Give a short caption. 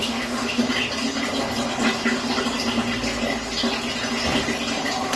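Aquarium water bubbling and trickling steadily, with many small pops and a low steady hum from the tank's water circulation.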